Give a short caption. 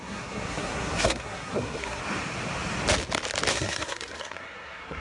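Hurricane-force wind and rain buffeting the microphone: a steady rush of noise broken by sharp knocks and clatters.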